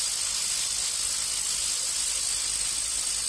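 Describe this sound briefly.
Handheld fiber laser welding gun welding a stainless steel T-joint.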